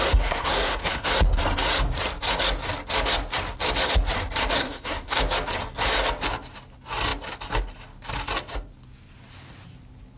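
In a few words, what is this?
box grater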